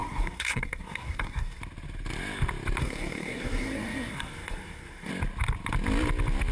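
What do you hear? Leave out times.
Dirt bike engine revving up and down repeatedly as it is ridden over a rough forest trail, heard from a helmet-mounted camera. Steady low rumble on the microphone, with frequent knocks and rattles from the bumpy ground.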